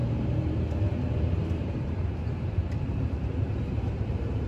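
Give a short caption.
Steady low engine rumble of heavy farm machinery at work: a Claas Jaguar forage harvester picking up and chopping grass silage, with tractors running alongside.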